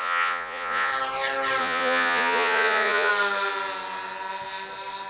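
Twin OS 46AX glow engines of an RC model racer running fast during a low pass. The pitch drops steadily as it goes by, loudest about halfway through, then the engines hold a lower, quieter note as the plane flies off.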